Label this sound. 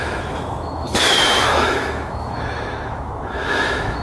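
breathing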